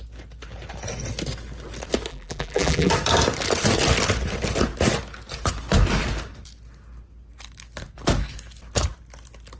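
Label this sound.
plastic wrapping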